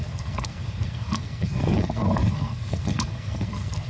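A macaque's low grunting call, loudest about two seconds in, over a steady low background noise with scattered sharp ticks.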